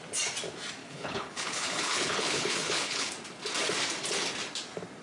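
Popcorn popping in a pot on the stove: a dense run of quick pops and rattles, thickest in the middle and thinning near the end.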